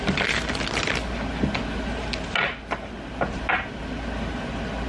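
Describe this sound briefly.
Tarot cards being handled on a table.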